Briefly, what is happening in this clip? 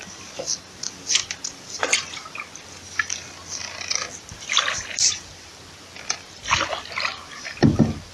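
Canoe paddle working the water: scattered small drips and splashes at irregular intervals.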